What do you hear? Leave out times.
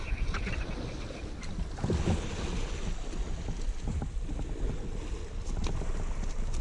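Wind buffeting the microphone over sea waves washing against a rocky shore, a steady rushing noise.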